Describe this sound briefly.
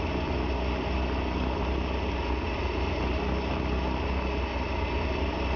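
Off-road dune buggy engine running loud and steady as the buggy drives across sand dunes, its pitch holding nearly constant throughout.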